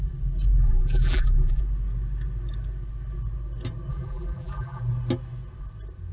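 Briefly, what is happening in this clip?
A blue tit moving about inside a wooden nest box: a low rumble from the box with a few sharp taps and scratches of its claws on the wood.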